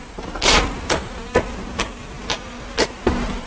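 A series of faint, sharp taps on a hard tennis court, about two a second; the first, about half a second in, is the loudest and rings on briefly.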